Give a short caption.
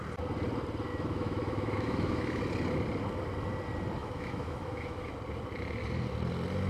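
Single-cylinder engine of a Yamaha FZ25 motorcycle running under way, heard from the rider's seat with road and wind noise.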